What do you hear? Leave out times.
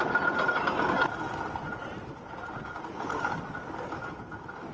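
Steam traction engine running as it drives past, with people's voices around it.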